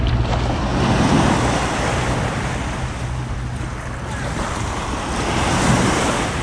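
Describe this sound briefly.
Small waves breaking and washing up a sandy beach.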